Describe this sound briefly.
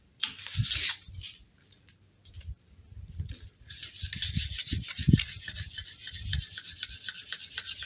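A cotton fire roll with green mint leaves rolled hard back and forth between a flat wooden board and a concrete ledge: fast rasping rubbing strokes, first in short bursts.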